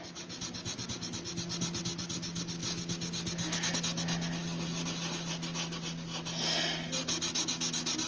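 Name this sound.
marker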